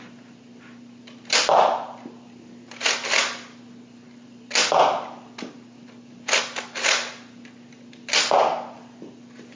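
Nerf foam-dart crossbow being fired: about five sharp snaps, one every second and a half or so, some coming as quick doubles.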